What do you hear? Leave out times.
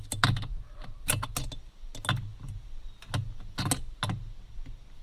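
Irregular metallic clicks and clinks of a wrench and nut on a steel U-bolt as the awning's mounting plate is tightened onto an aluminium roof rack.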